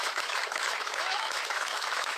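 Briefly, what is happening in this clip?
Crowd applauding steadily, with many sharp single hand claps standing out.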